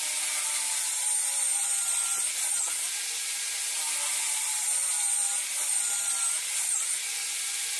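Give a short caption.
Corded electric drill, mounted in a homemade wooden drill-press stand, boring into a block of wood.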